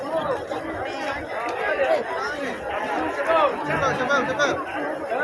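Crowd chatter: many people talking at once in overlapping voices, with no single voice standing out.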